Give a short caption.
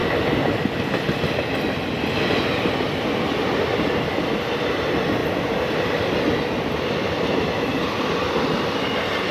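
Passenger coaches of the Amaravati Express rushing past at speed close by.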